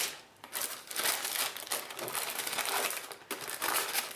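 Wrapping paper inside a beauty box crinkling and rustling as it is handled and pulled aside, in long stretches with two brief pauses.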